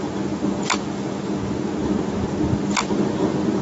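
Two sharp computer mouse clicks, about two seconds apart, over a faint steady hum and otherwise near silence.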